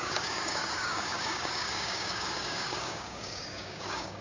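Rover 5 robot chassis driving over gravel: its small electric gearmotors whine and its wheels crunch. The sound starts abruptly and eases off about three seconds in.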